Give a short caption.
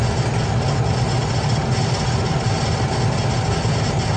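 Bard 3-ton wall-hung heat pump running in cooling mode: a steady low hum from the compressor and condenser fan, with a faint steady whine above it.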